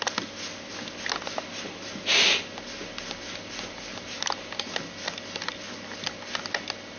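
Sparse light ticks and taps, typical of a cat's paws and claws on a laminate floor as it walks, with one short breathy rush about two and a half seconds in.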